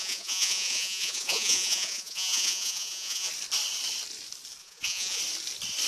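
Foam gun spraying a jet of soapy car wash solution onto a car's body panels and windows: a steady hiss and splatter, broken by several brief pauses. It fades somewhat around three and a half to four and a half seconds in, then comes back sharply.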